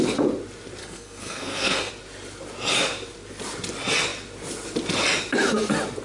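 Two karateka performing a kata together: a series of short, sharp bursts, about one a second and bunching up near the end, from cotton gi snapping and forceful exhalations on each technique.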